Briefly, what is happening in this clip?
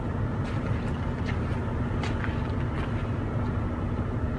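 Heavy diesel engine idling steadily: a low, even rumble with a constant hum.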